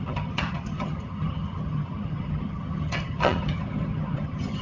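Metal cookware being handled: a few knocks and clinks, the loudest about three and a half seconds in, over a steady low hum.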